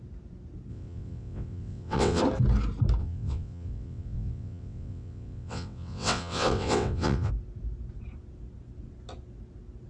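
Plastic clicks and clatter from a Sony CFD-E75 boombox's CD compartment being worked by hand, in two bursts: the lid opening, then the disc handled and the lid snapped shut. Near the end a faint steady whir starts as the player starts up.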